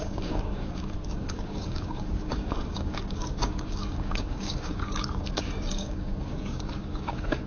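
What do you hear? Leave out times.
Close-miked eating of firm red jelly: biting and chewing with many small wet clicks and crackles.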